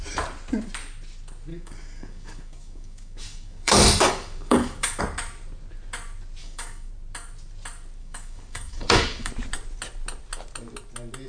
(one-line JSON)
{"title": "ping pong spelen", "date": "2011-09-09 16:15:00", "description": "ping pong spel\nplaying ping pong in the youth centre", "latitude": "52.15", "longitude": "4.45", "timezone": "Europe/Amsterdam"}